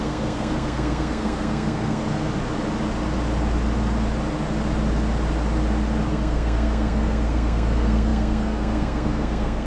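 Proton Iriz 1.6-litre four-cylinder petrol engine idling steadily, heard from outside the car as a low rumble with a steady hum.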